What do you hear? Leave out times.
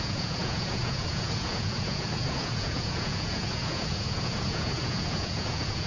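Steady, high-pitched insect chorus: a continuous shrill buzz with no pauses, over a faint even background hiss.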